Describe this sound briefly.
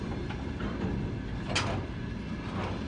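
Empty freight flat wagons of a passing train rolling by with a steady low rumble.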